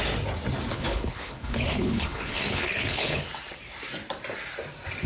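Close-miked eating and drinking: chewing with small mouth clicks, then sipping from a glass in the second half.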